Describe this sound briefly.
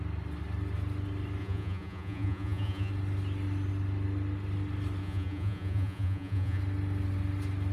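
A steady low mechanical hum, like a motor running, holding one constant pitch.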